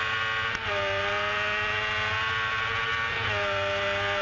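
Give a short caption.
Onboard sound of a carburetted Honda CBR600 F4 inline-four racing at full throttle.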